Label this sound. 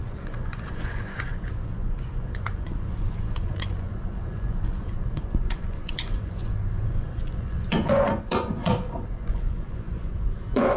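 hand tools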